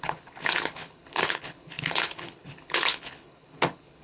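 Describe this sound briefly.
Clear slime being stretched, folded and squeezed by hand, giving irregular sharp crackles and pops, often several in quick succession.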